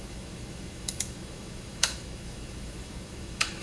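Computer mouse clicking: a quick double click about a second in, a single click near two seconds, and two more clicks close together around three and a half seconds, over a low steady hum.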